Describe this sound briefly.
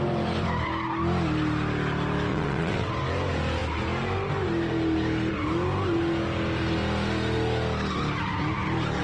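A car's engine held at high revs, its pitch rising and falling, while the tyres squeal and skid continuously as the car slides in circles at a sideshow.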